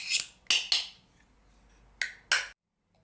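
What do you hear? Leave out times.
A small pointed tool scraping and crumbling pressed powder makeup (eyeshadow and blush) out of its compact, in long gritty stretches.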